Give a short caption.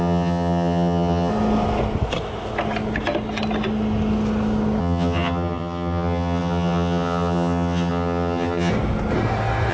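Tow truck engine running steadily during a winch recovery.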